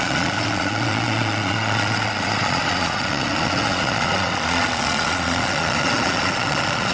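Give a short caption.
Cummins four-cylinder diesel engine of a Versatile 276 II tractor running steadily.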